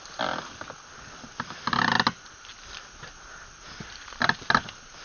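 Reeds and sedge swishing and the inflatable boat's rubber hull rubbing as it is hauled through marsh vegetation, in a few short bursts with a couple of sharp clicks near the end.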